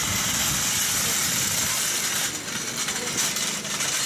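Steady high-pitched hiss of compressed air from a pneumatic tool during a rally-car tyre change. It eases off about halfway through and then picks up again, with voices underneath.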